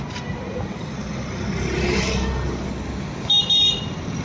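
An engine running at idle with a low, steady pulsing beat, and a vehicle horn tooting twice in quick succession about three and a half seconds in.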